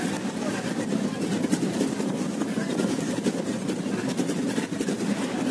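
Bus running, heard from inside the cabin: a steady, loud engine and road noise.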